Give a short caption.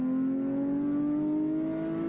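Porsche 991 GT3's naturally aspirated flat-six through an IPE aftermarket exhaust, accelerating hard.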